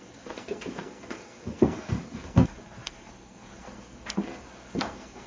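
Irregular knocks and thumps, several loud ones a little after one and a half seconds in and about two and a half seconds in, with quieter ones scattered through the rest.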